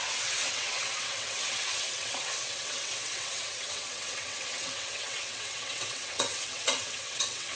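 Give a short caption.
Chicken pieces sizzling as they fry in oil in a pressure cooker, before the spices are added.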